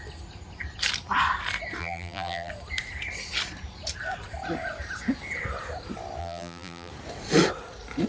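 Birds chirping and calling, with a few sharp knocks, the loudest a little over seven seconds in.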